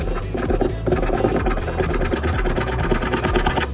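A plastic scratcher scraping the latex coating off a lottery scratch-off ticket in rapid, continuous short strokes, a little louder from about a second in.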